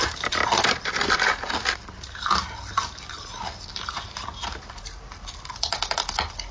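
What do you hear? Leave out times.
Hard ice being bitten and crunched between the teeth: a fast, irregular run of sharp cracks and crunches.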